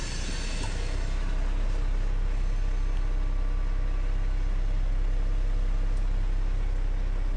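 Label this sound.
train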